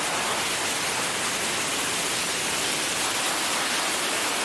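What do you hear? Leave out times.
Steady, loud rush of airflow over the camera's microphone during a wingsuit flight at full speed, an even hiss with no breaks.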